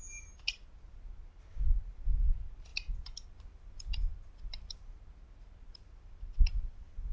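Computer keyboard keystrokes: single clicks and short runs with pauses between them, some with a dull low thump.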